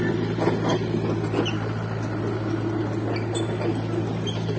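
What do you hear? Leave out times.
Kobelco mini excavator's diesel engine running at a steady, even hum, with scattered faint clicks and knocks over it.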